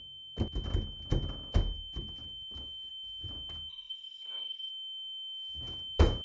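Metal lever door handle rattled and yanked again and again on a door that won't open, a rapid series of clacks and knocks, then a pause and two heavy thuds near the end as the door is wrenched at. A steady high-pitched tone sounds throughout.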